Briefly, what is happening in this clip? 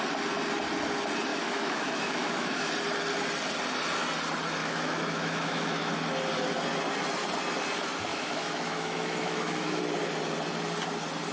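Hydraulic excavator working: its diesel engine runs steadily under load, with a hydraulic whine that shifts in pitch as the boom and bucket move.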